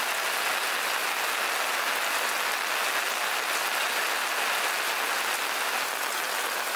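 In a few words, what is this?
rain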